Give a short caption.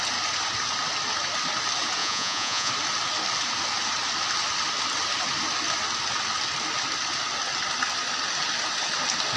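Steady rush of a stream flowing over a rocky bed.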